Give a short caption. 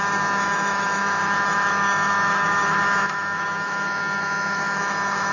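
Paladone PL-1020 USB desk vacuum running, passed over dust on a wooden board: its small fan motor gives a steady high whine over an airy hiss, dipping slightly in level a couple of times.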